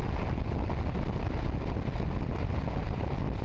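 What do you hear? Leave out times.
Steady rush of wind on the microphone and road noise from a motorcycle cruising at highway speed, even and unbroken throughout.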